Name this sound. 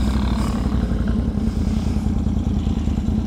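ATV engine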